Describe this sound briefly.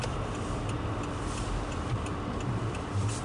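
Inside a car driving slowly over a snow-covered street, a steady low engine and tyre rumble with a few scattered clicks and knocks.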